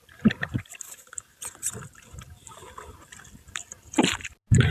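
Wooden oars working on their iron pivot pins in a wooden rowing boat, giving short knocks and creaks with the strokes: once about half a second in and a few times near the end, with faint scattered rubbing between.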